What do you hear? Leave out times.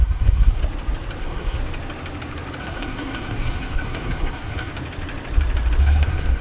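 A 2002 BMW 525i's 2.5-litre inline-six idling steadily, with a strong low rumble throughout.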